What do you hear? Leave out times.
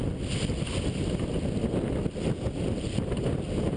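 Strong wind buffeting the microphone in a steady low rumble, with water rushing and splashing along the hull of a sailboat heeled over and sailing hard.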